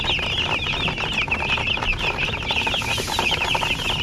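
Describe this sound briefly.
A large crowd of baby chicks peeping continuously, many short high cheeps overlapping into a steady chorus.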